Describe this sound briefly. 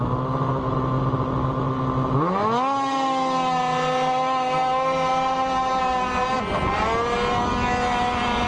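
800-class two-stroke snowmobile engine heard from the rider's seat, holding a steady note.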